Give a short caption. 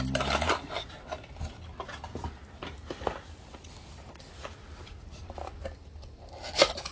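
Hands handling the drone kit's plastic packaging and spare propellers: scattered light scrapes, rubs and small clicks.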